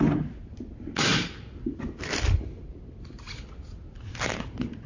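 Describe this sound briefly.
Toy packaging and plastic toy parts being handled: a few scattered rustles and clicks.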